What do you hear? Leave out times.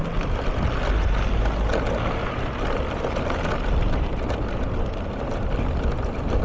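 Road and engine noise of a vehicle driving along a town street.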